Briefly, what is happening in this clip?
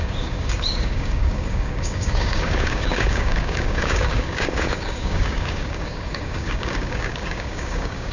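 Birds chirping in short, high calls over the low rumble of a bicycle being ridden, with scattered clicks and rattles.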